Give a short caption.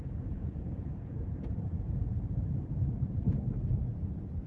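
Car engine and road noise heard from inside the cabin while driving through residential streets.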